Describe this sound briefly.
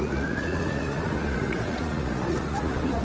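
Busy city street ambience: a steady murmur of voices and traffic.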